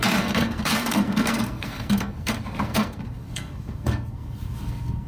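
Metal muffin tin rattling and scraping against the wire rack of a Breville countertop oven as it is slid in, a quick series of clatters, then a single clunk of the oven door being shut about four seconds in.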